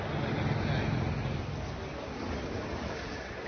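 Steady low rumble of city traffic, cars and tyres passing on the roadway, swelling slightly about half a second in.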